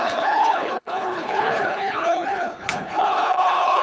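Crowd of wrestling fans shouting over one another at close range, with a single sharp clap just before three seconds and a drawn-out collective shout near the end.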